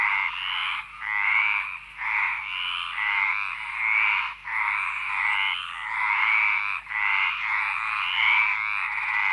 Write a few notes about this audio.
A recording made on the way home from the local bar. SonyWM D6 C cassette recorder and Sony ECMS 907